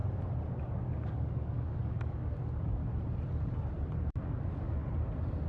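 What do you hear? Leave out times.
Wind rumbling on the microphone over steady outdoor harbour noise.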